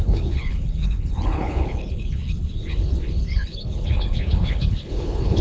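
Small birds chirping in short, scattered calls over a low, uneven rumble.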